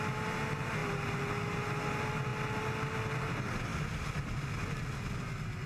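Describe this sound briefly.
Suzuki GSX-R750's inline-four engine at track speed, heard from the rider's helmet over heavy wind rush.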